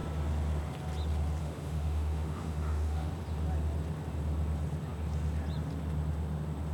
Recorded in the parking lot of the Forgotten Star Brewery adjacent to the railroad tracks leading to the Northtown yard in Fridley, MN
Minnesota, United States